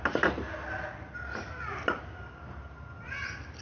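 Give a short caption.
Steel cleaver chopping a root on a thick wooden chopping block: a few sharp knocks.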